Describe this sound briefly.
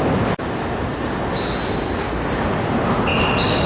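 Sneakers squeaking on a wooden squash court floor as a group runs a drill, in short high squeals over a loud steady din of footsteps and echo in the court.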